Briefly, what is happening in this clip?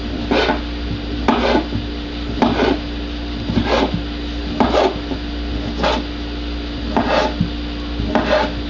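Chef's knife slicing smoked sausage into chunks.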